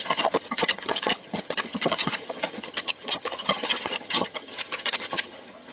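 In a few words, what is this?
electric planer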